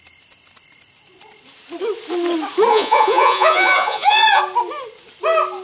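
Chimpanzee pant-hoot: a run of hoots starting about one and a half seconds in, climbing in pitch and loudness to loud climax calls past the middle, then dropping back to lower hoots near the end.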